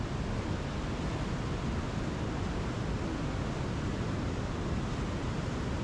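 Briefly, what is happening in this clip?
Fast, churning river rushing below a plank suspension bridge: a steady, even rush of water with no breaks.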